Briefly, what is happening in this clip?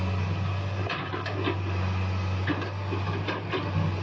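Tracked hydraulic excavator working rocky soil: its diesel engine runs steadily under load, with frequent clanks and scrapes of the steel bucket against stones as it digs and dumps.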